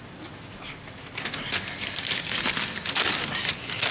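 A sheet of paper holding a written speech being unfolded and handled, rustling and crinkling. A string of irregular crackles starts about one and a half seconds in and is loudest around three seconds.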